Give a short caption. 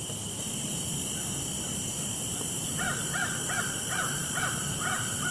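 Crows cawing in four runs of quick repeated calls, spread across the stretch, over a steady high drone of insects.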